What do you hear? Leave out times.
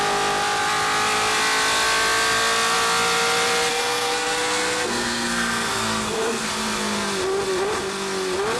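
Historic sports-racing car's engine heard from onboard, holding high revs at speed.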